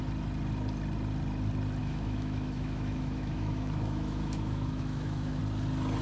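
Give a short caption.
Small outboard motor running steadily as the boat trolls, with water rushing past the hull.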